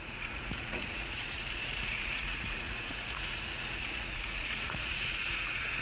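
Beef short ribs sizzling on the grill as they are basted with sauce: a low, steady hiss, with a few faint light clicks.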